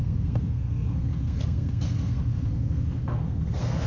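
Vehicle running with a steady low rumble, with a few faint clicks and a short hiss near the end.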